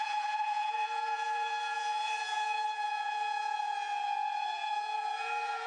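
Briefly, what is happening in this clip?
Several steam locomotive whistles blowing at once in one long overlapping chord of different pitches over a steady hiss of steam. Individual whistles cut out and others join in, shifting the chord a few times.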